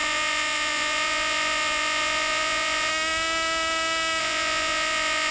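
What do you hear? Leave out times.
Small two-stroke model airplane engine on a pylon mount above the sailplane's wing, running steadily at high revs as a high-pitched buzz that sways a little in pitch.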